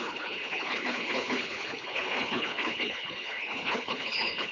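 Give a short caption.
Electric commuter train passing close by, its wheels clacking quickly over the rail joints with a steady high-pitched tone running over the rumble.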